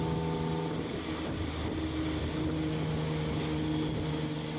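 Motorcycle tuk-tuk engine running under way, heard from the open passenger cart with road and wind noise. The steady engine note breaks up about a second in and settles back to the same pitch a second or so later.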